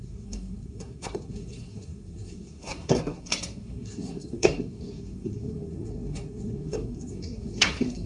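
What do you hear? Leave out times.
Scattered metallic clinks and taps as the rusty flywheel of a small Briggs & Stratton engine is handled and turned by hand among tools on a workbench.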